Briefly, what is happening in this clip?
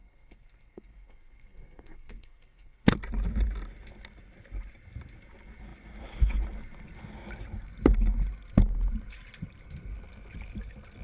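Rubber-band speargun fired underwater.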